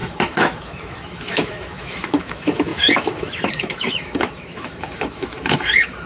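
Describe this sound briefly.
Scattered sharp clicks, taps and light rattles of feeder cups and a wire bird cage being handled while setting out seed.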